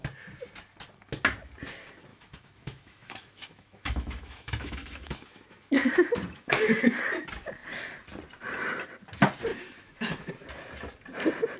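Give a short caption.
Push broom brushed and jabbed across carpet with a ferret scrabbling and lunging at it: an irregular run of brushing scrapes and knocks, with louder rough patches now and then.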